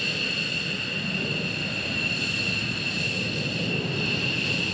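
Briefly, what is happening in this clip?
F/A-18 Hornet's twin jet engines roaring at takeoff thrust as it lifts off.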